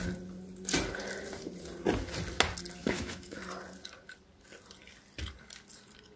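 Footsteps crunching on plaster rubble and broken wood: a few sharp crunches in the first three seconds or so, then only faint scattered ticks.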